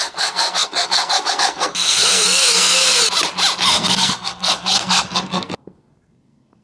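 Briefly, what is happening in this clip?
Cordless drill driving screws into plywood, its motor speed rising and falling in stop-start pulses.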